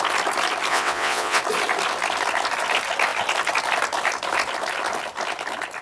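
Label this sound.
crowd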